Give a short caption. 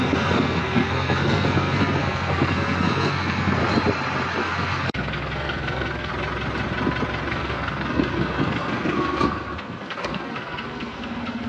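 Long-tail boat engine running steadily under way.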